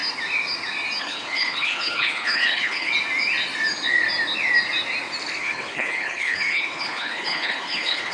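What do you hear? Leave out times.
Dawn chorus of many songbirds: overlapping chirps and warbles, with one bird repeating runs of quick, evenly spaced high notes.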